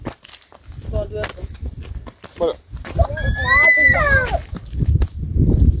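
Footsteps and clothing rustle on stony ground, with a loud, high-pitched drawn-out call about three seconds in that holds steady and then falls away.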